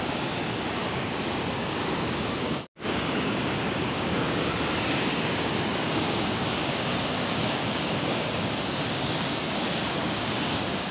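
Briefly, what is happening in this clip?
Floodwater of the Chenab River rushing through the open gates of Head Marala barrage: a loud, steady roar of water.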